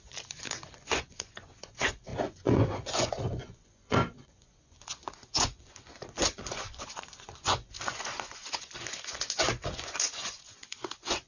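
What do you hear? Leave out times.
Hands kneading and stretching glossy slime, giving sticky crackling and popping as irregular sharp clicks in clusters, with a few short pauses.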